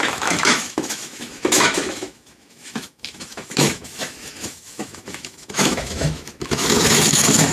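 Cardboard shipping box being unpacked: plastic packing straps pulled off and the box scraped and shifted, in short scrapes and knocks, then steadier crinkling and rustling near the end.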